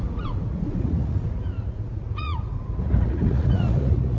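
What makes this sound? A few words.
bird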